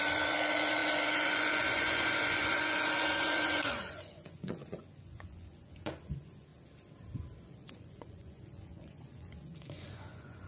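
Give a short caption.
Small 300 W electric hot air gun switched on.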